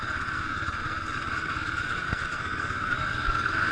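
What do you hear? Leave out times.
Can-Am DS650 sport quad's single-cylinder four-stroke engine running under way, its pitch rising and falling in steps as the throttle is worked and it changes gear.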